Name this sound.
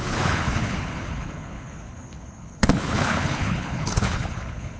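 fireworks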